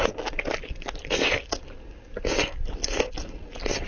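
Close-miked eating of a chunk of pork in chili sauce: a run of wet bites and chews coming in clusters of short, sharp bursts, the loudest about one and a half seconds in and again about two and a half seconds in.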